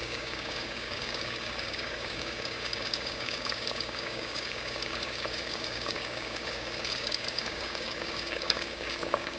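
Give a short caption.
Water at a rolling boil in a large pot, a steady bubbling hiss, with a few sharp clicks of wire tongs against the pot.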